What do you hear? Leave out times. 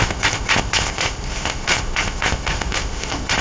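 A deck of tarot cards being shuffled by hand.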